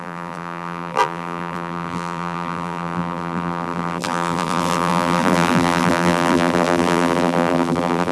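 A short horn chirp about a second in as the key fob is pressed. Then the 2018 Chevrolet Colorado ZR2's V6 engine is remote-started and runs at idle, the engine sound rising gradually over the last few seconds.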